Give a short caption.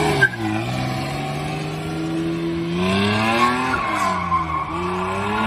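BMW E30 convertible's engine revving up and down while the car spins donuts, its tyres squealing.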